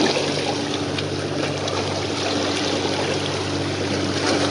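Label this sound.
waves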